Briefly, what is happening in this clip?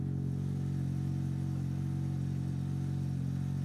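Turbocharged Mazda RX-7 FD's 13B two-rotor Wankel rotary engine idling steadily.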